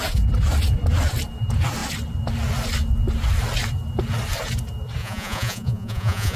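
Long-handled bristle scrub brush swishing back and forth across a wet rug, about one stroke every two-thirds of a second, over a low rumble.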